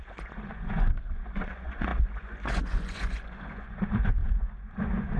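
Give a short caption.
Water rushing and splashing against the nose of a stand-up paddleboard riding wind-blown swell, with wind rumbling on the microphone.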